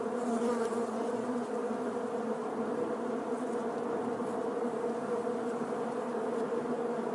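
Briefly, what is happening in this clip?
Honeybees crowding a hive entrance, buzzing in one steady, dense hum that does not let up.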